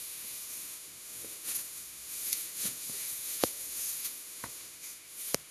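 Dry, ripe rice stalks rustling as they are gathered and worked by hand during harvesting, with a few sharp clicks in the second half.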